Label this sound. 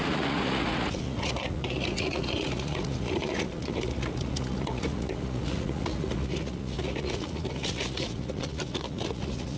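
plastic pipe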